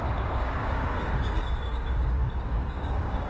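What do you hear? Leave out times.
Continuous wind on the microphone and road rumble from a moving bicycle in city traffic, with cars passing.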